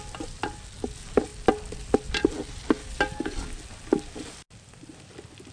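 Chilli curry paste and aromatics sizzling in hot oil in a metal pot while a wooden spoon stirs them, knocking against the pot many times with short ringing clanks. After a brief break about three-quarters through, the sizzle is quieter and the knocks thin out.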